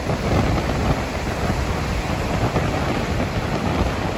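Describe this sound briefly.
Rough surf breaking and washing onto a sandy beach, a continuous rushing that swells and eases, with wind buffeting the microphone and adding a low rumble.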